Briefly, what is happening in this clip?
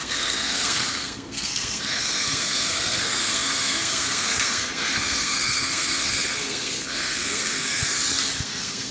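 Lego Power Functions electric motors and plastic gear train of a four-wheel-drive remote-control car whirring steadily as it drives, cutting out briefly a few times and starting again.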